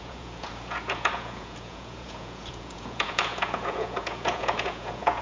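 Light clicks and taps of small metal hardware being handled and fitted into a carbon fiber motorcycle fender. They come more thickly in the second half, over a steady low hum.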